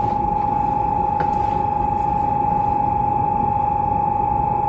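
Silvel 8 kW diesel heater in its start-up cycle, glow plug heating: a steady, high, single-pitched whine.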